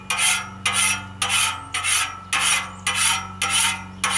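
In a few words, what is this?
griddle scraper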